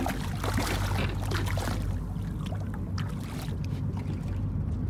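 A hooked red snapper splashing at the surface beside a boat hull and being lifted out of the water, with irregular splashing in the first couple of seconds that then dies down, over a steady low hum.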